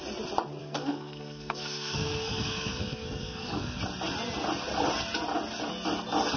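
A metal spatula scrapes and stirs onions in a kadai. About one and a half seconds in, a wet yellow spice paste goes into the hot oil and sets off a steady sizzle of frying.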